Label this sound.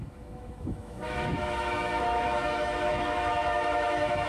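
train horn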